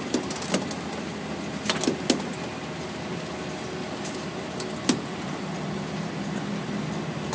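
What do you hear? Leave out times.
Airport apron shuttle bus driving, heard from inside the cabin.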